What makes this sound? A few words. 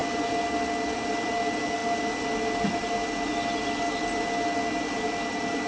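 CNC router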